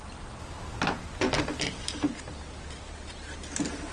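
A handful of light, separate clicks and knocks from handling, clustered in the middle and once more near the end, over a low steady hum.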